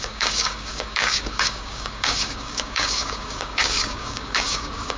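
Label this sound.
playing cards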